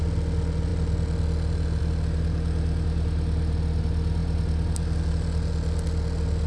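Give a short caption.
Bobcat skid steer's diesel engine idling steadily.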